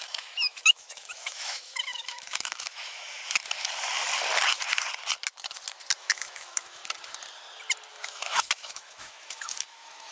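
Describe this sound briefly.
Skateboard on concrete.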